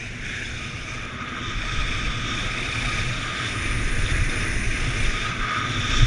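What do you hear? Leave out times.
Wind rushing and buffeting on an action camera's microphone, with skis scraping and carving over groomed snow on a fast downhill run.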